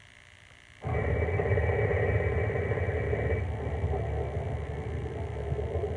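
A deep, steady rumble from the video's soundtrack, played through a TV and recorded off the screen. It starts abruptly about half a second in after near silence, with a higher hiss-like layer that fades out partway through.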